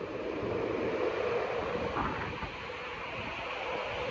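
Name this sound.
wind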